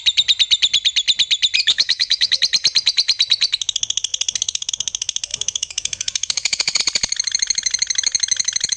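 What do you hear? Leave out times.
Fischer's lovebird singing a long unbroken ngekek.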